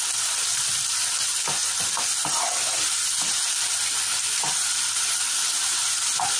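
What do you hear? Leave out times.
Onion-tomato masala frying in a non-stick kadai with a faint, steady sizzle while a wooden spoon stirs it. Scattered light taps of the spoon against the pan run through it.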